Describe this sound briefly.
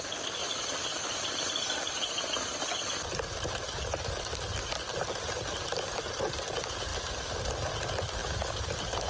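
Insects chirping in a fast pulsing trill over a steady hiss.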